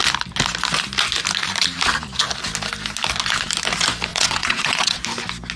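Shiny plastic wrapper of an NBA Hoops basketball-card fat pack crinkling and crackling as hands peel and tear it open. The crackle dies down near the end.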